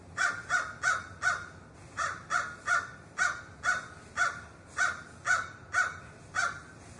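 A crow cawing: a run of about fifteen short caws at roughly two a second, with a brief pause after the first four.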